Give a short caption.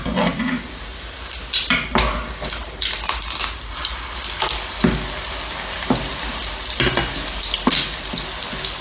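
A pancake sizzling in oil in a non-stick frying pan. A spatula scrapes and taps against the pan as it works under the pancake, making many irregular sharp clicks over the sizzle.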